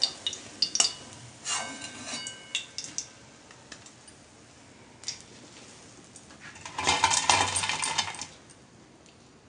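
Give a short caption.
Metal slotted spoon scraping and clinking against an aluminium kadhai and a wire-mesh strainer as fried pakoras are lifted out of the hot oil, with a faint sizzle of oil underneath.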